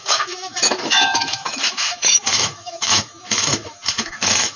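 Scattered metallic clicks, taps and knocks of hand tools and steel parts being handled on a homemade band saw mill's steel frame, about ten in all. One clink about a second in rings briefly, and the loudest knock comes a little past two seconds.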